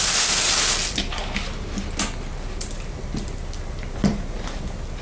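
Plastic roasting sleeve crinkling and rustling as halved potatoes are put into it, loudest for about the first second. A few soft clicks and taps follow as more potatoes go in.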